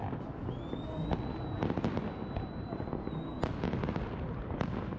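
Fireworks display: a string of sharp bangs over a continuous low rumble of the show, with a high whistle that rises about a second in and holds steady for about three seconds, ending near a loud bang.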